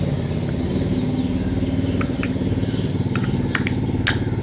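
Metal spoon stirring wheat-flour dough in a glass bowl, giving a few light clicks against the glass, the sharpest near the end, over a steady low hum.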